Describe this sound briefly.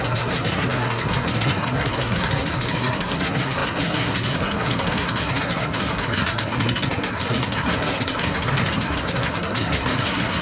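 SheiKra dive coaster train being hauled up its chain lift hill.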